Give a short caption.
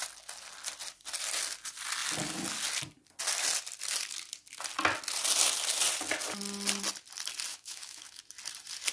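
Plastic poly mailer bag crinkling and rustling in irregular bursts as it is handled, torn and cut open with scissors.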